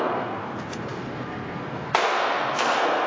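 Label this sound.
pistol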